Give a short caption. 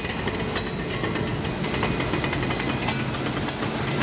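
Norfolk Southern freight train rolling past, its steel wheels clattering over the rails with bursts of high-pitched wheel squeal that come and go.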